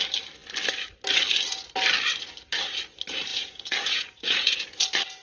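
Almonds, cashews and pistachios being roasted and stirred with a wooden spatula in a metal karahi: the nuts rattle and scrape against the pan in regular strokes, about three every two seconds.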